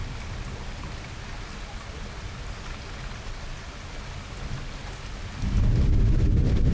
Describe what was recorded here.
Recorded from an attic room in a terraced house using LOM microphones